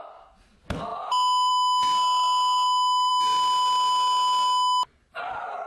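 Censor bleep: a loud, steady 1 kHz beep held for nearly four seconds over an angry outburst. Shouted voice is heard briefly before it and again after it cuts off.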